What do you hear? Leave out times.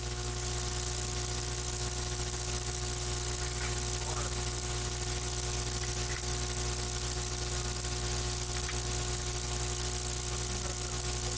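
Steady electrical hum with its overtones, with a few faint, scattered clicks.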